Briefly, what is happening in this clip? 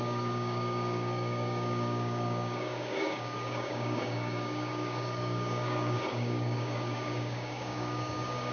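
1979 Kirby upright vacuum cleaner running while pushed over carpet: a steady high motor whine over a strong deep hum.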